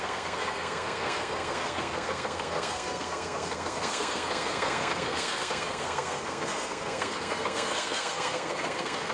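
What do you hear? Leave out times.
Shantui SD22 crawler bulldozer's diesel engine running under load as it pushes snow and rubble.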